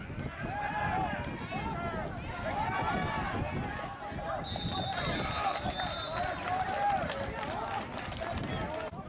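Many voices shouting and yelling over one another, as from spectators at a football game. A steady, shrill whistle sounds for about two seconds midway.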